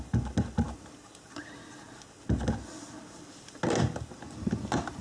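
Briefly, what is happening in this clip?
Stamping tools handled on a worktable.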